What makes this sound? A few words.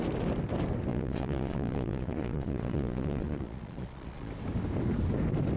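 wind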